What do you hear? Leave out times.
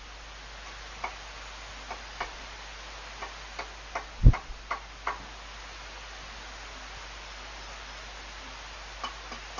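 A mason's trowel tapping and scraping against brick and mortar along the top of a thin brick wall, in scattered light clicks.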